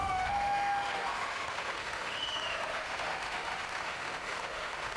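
Audience applauding, a steady patter of many hands clapping that eases off slightly toward the end.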